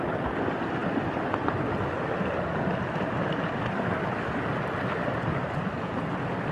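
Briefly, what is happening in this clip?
Rocky creek running fast after heavy rain.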